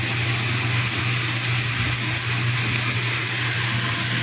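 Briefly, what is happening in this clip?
Chicken pieces frying in oil in a nonstick pot: a steady sizzling hiss over a low steady hum.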